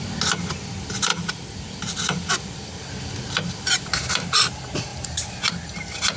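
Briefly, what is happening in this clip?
Chef's knife chopping garlic cloves on a wooden cutting board, each stroke a sharp knock of the blade against the board.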